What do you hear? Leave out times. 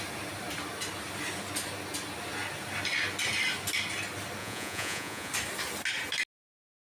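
Occasional clinks and clatters of plates and utensils over a steady kitchen hum.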